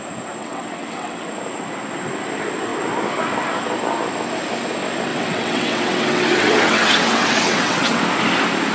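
A distant engine passing by, growing steadily louder for about seven seconds and then easing off slightly, over a steady high-pitched whine.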